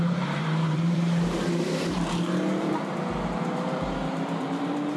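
Two classic Ford Mustangs accelerating hard away from a standing start. The engine pitch climbs and drops back at a gear change about three seconds in, then climbs again.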